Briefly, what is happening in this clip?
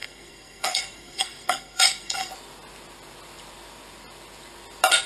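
Metal kitchen tongs clacking against a frying pan and against each other while picking up fried onion and kebabs.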